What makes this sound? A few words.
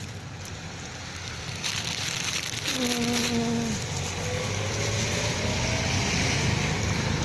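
rain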